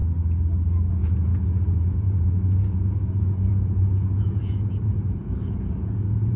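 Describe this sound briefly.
Steady low hum and rumble inside the cabin of a Boeing 737-800 as it is pushed back from the gate.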